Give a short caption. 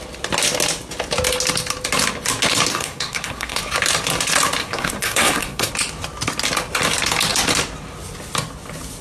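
Kitchen preparation sounds.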